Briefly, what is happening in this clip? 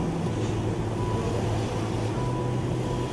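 Steady mechanical hum of a motor, a low droning tone that steps slightly up in pitch now and then.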